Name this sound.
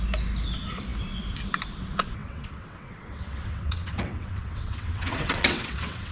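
clicks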